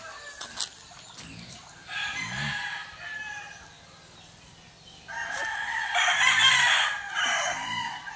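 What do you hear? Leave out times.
Roosters crowing in a backyard flock, with chickens clucking between the crows.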